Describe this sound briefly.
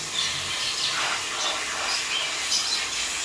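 Jet of water hissing and splashing as palm fronds are washed clean for nesting material, unsteady as the spray moves over them. Small birds chirp in the background.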